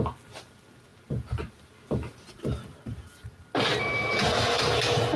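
Fujitsu ScanSnap iX1500 document scanner feeding a sheet through: after a few faint knocks, its feed motor starts about three and a half seconds in and runs for about two seconds with a steady whirring noise and a few held whining tones that change pitch.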